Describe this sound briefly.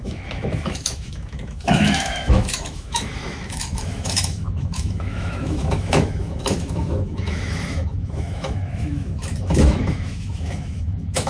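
Small clicks, scrapes and knocks of wires, a hand tool and a new 3-way light switch being handled and connected at an electrical wall box. A few sharper knocks stand out.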